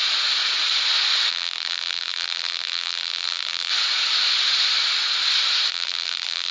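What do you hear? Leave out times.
Indoor swimming-pool noise.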